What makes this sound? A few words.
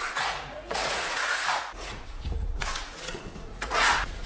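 trowel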